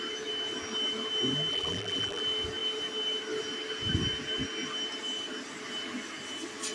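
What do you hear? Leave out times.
Bissell SpotClean portable carpet cleaner running. Its suction motor gives a steady whine as the hand-tool nozzle is worked over the carpet.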